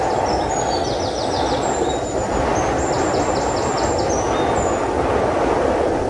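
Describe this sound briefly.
A steady, low rushing ambience like filtered wind.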